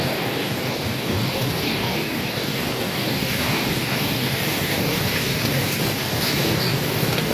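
Steady city street traffic noise: a low, even rumble of passing cars' engines and tyres.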